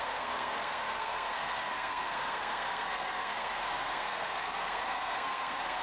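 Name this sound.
loader engine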